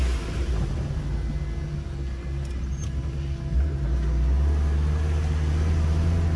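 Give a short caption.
Off-road vehicle engine running loud and low.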